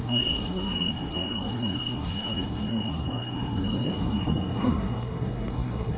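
Electric suburban train at a station, its steady low hum running throughout with a thin, steady high whine for several seconds and a short knock about four and a half seconds in.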